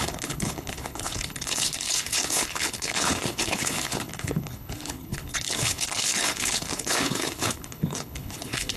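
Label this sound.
card pack wrapper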